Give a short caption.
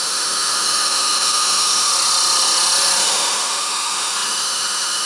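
Blade SR 120 electric micro RC helicopter hovering.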